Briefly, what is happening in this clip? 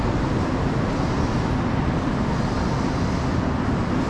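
Steady low mechanical hum with a constant drone over a rumbling noise, without pauses.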